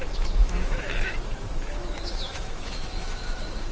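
A few short, high, falling animal squeaks and chirps, with a brief rough call a little over a second in, over a steady low rumble.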